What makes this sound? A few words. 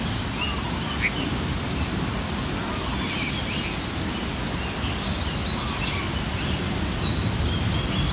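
birds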